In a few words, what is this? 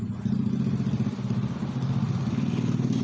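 motor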